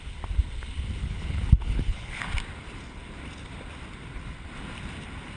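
Choppy water sloshing and splashing right at the camera, with wind rumbling on the microphone. A few sharp knocks come in the first two seconds, then it settles into a steadier hiss.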